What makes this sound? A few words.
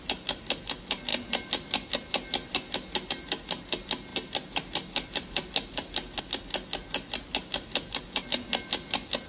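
clock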